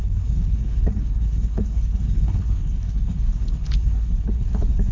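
Wind rumbling on an action camera's microphone while a kayak is poled through shallow water, with scattered small clicks and splashes from the pole and hull. A thin, steady high whine runs under it.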